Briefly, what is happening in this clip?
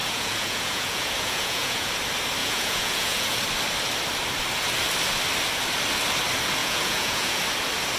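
Rain falling on the metal roof of an enclosed steel carport building insulated with closed-cell spray foam, heard from just below the ceiling: a steady, dense hiss, still loud through the foam.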